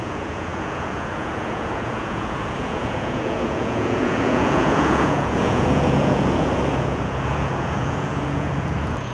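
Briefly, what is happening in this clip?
Road traffic going by: a steady bed of road noise.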